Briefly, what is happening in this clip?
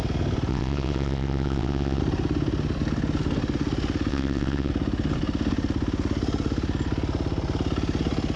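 Dirt bike engine running at low revs over rocky ground.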